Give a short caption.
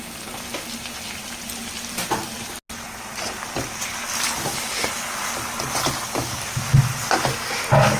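Macaroni and vegetables in sauce sizzling in a metal kadai while a steel spoon stirs them, with the spoon scraping the pan now and then.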